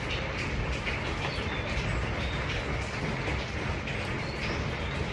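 Steady rain falling, with individual drops ticking, and a few short, high bird chirps over it.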